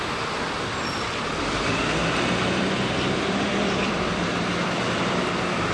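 Red double-decker city bus pulling away and driving past, its engine giving a steady low drone that strengthens about one and a half seconds in, over street traffic noise.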